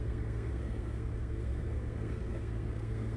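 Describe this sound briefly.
Car driving at road speed, heard from inside the cabin: a steady low engine drone over tyre and wind rumble.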